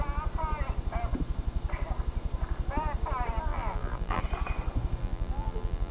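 A low hum from the recording, pulsing about ten times a second, begins suddenly with a cut in the old videotape footage. Over it come short, faint, high voice-like calls near the start, around the middle and once more later.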